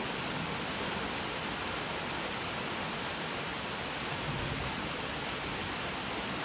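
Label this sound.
floodwater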